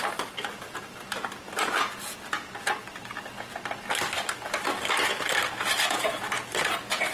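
Hard plastic RC car body shell being handled and worked down onto its chassis: light plastic clicks, taps and rubbing at irregular moments, busiest about halfway through.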